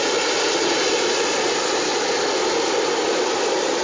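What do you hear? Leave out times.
Homemade turbocharger jet engine running steadily and loud: a dense rushing roar with a high turbine whine on top.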